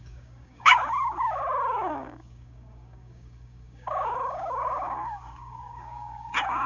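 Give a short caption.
A sleeping puppy makes short sharp yips and longer whines in its sleep.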